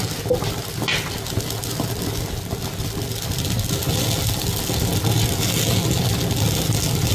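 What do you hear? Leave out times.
Wood fire crackling in a traditional Korean ondol firebox (agungi) as it is stoked, over a steady low rustle. A few sharp snaps stand out.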